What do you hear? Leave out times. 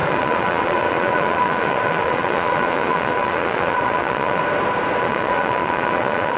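Class 86 electric locomotive running as it moves slowly along the platform, a steady whine of held tones over a constant rushing noise.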